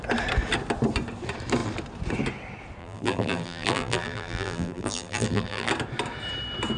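A coil of 3/4-inch copper tube being handled while its end is dragged through the middle of the coil: repeated clinks, knocks and scraping of copper tube against copper tube.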